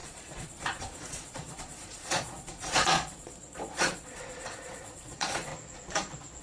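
Packing tape being peeled and ripped off the end of a PVC shipping pipe: a series of short rasping rips, about eight, the loudest a little past the middle.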